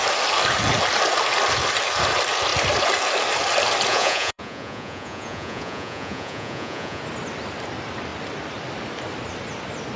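Spring water running loudly. About four seconds in there is an abrupt cut to a quieter, steady rush of flowing water.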